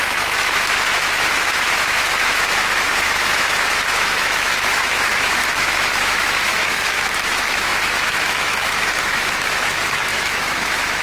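Large audience applauding steadily, a dense patter of many hands clapping, slowly dying down over the last few seconds.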